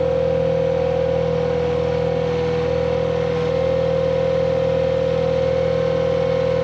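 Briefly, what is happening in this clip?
Cat 259D compact track loader's diesel engine running steadily with a strong, even whine.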